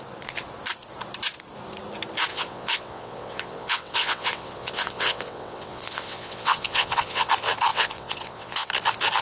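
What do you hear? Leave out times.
Knife blade scraping the inside of a turtle shell in quick, irregular strokes.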